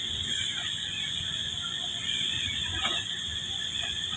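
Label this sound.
insects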